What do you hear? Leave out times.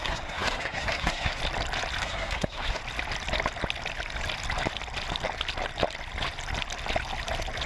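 Danube floodwater rushing and splashing right at the microphone.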